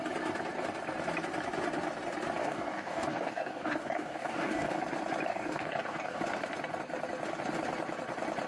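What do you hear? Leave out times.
Homemade electric jaw crusher running steadily, its belt-driven flywheel turning and the steel jaws clattering rapidly as they crush pieces of white building block into gravel.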